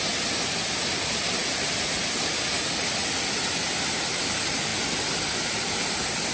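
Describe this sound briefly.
Waterfall cascading over rocks into a pool.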